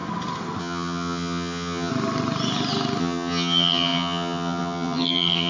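Two short, high calls that sweep downward in pitch, about a second and a half apart, over a steady low motor hum.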